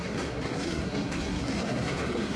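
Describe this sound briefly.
Tank cars of a freight train rolling past on jointed rail with a rumble and clickety-clack, fading slowly as the train pulls away.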